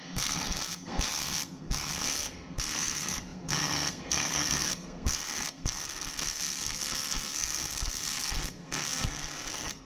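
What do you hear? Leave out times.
Electric arc welding on an aluminium 6061 bicycle frame: a hissing, crackling buzz over a steady hum.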